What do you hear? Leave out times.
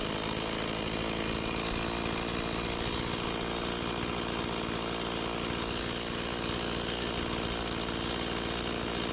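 Two-stroke chainsaw revved in a quick series of short bursts.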